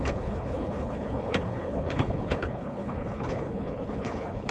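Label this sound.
trailer door latch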